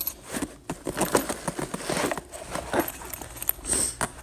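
Handling noise of a black tactical backpack being moved around in a cardboard box: fabric rustling and crinkling, with light clinks.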